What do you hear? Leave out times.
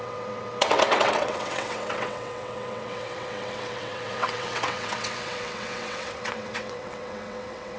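HP LaserJet printer running a print job: a click.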